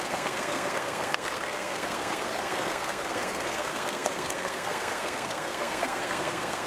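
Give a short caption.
A shallow, rocky creek running steadily over stones.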